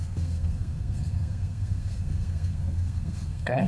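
Dry-erase marker writing on a whiteboard: faint short strokes and taps as letters are drawn, over a low steady hum.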